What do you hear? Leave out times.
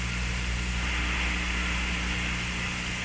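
Steady hiss and low mains hum on an old broadcast audio line during a pause in the launch commentary.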